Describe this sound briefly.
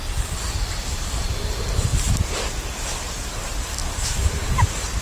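Near-quiet outdoor ambience: a low rumble underneath, with a few brief, faint high squeaks and light clicks.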